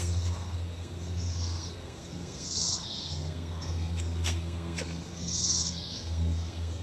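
Riverbank outdoor sound: a steady low hum underneath, a bird chirping twice, a few seconds apart, and a few faint clicks, the sharpest one right at the start as a fishing line is cast.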